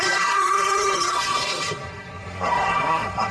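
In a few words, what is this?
truck horn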